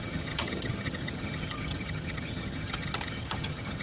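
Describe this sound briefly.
Fire burning in an upright piano: wood crackling, with irregular sharp pops, some coming in quick clusters, over a steady low hiss.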